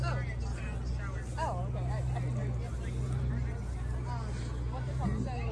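Chatter of people talking in a crowd over a steady low rumble.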